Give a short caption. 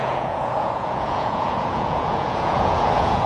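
Highway traffic with a Freightliner Cascadia semi-truck pulling a tanker trailer driving past.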